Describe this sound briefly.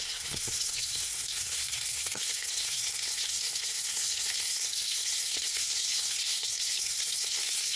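Fish pieces frying in hot oil in a metal kadai: a steady sizzle with scattered crackling pops.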